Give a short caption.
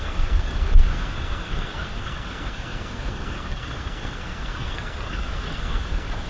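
Steady babbling of a shallow river running over gravel and rocks.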